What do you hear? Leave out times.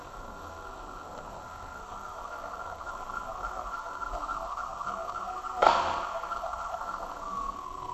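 Emergency vehicle siren wailing.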